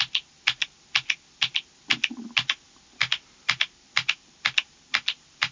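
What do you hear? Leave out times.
Typing on a mechanical keyboard with Kailh Crackle Ice clicky BOX switches under MT3 PBT keycaps, on an FR4 plate in an aluminium case: fast continuous typing with sharp clicks.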